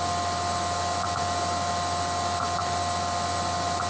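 Steady electrical hum with a few faint light ticks, a pair a little over a second in and another pair near three seconds.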